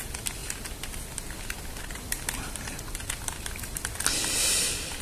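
Plastic pieces of a QJ Super Square-1 puzzle clicking and clacking lightly as its layers are turned and shifted by hand, with a short scraping slide about four seconds in.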